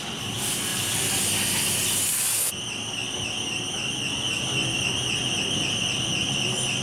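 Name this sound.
air blow gun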